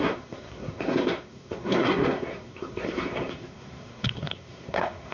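A child making breathy pretend snores, four long swells about a second apart, then a few sharp clicks near the end.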